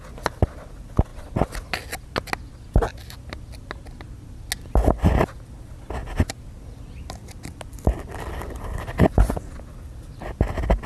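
Irregular clicks and light knocks of a screwdriver turning and seating small Phillips screws on a carburetor cover.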